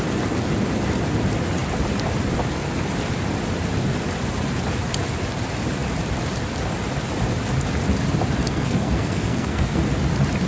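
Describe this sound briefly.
Heavy rain falling steadily with low rolling thunder.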